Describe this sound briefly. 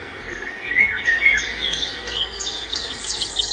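Small birds singing and chirping.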